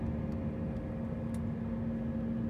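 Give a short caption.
Airbus A320 jet engines and rushing air heard from inside the passenger cabin during the climb after takeoff: a steady, loud drone with a few held humming tones over it.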